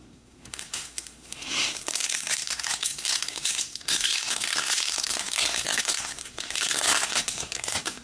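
Foil wrapper of a Garbage Pail Kids Chrome trading-card pack being torn open and crinkled by hand. Dense crackling starts about half a second in and runs on, with a short lull about midway.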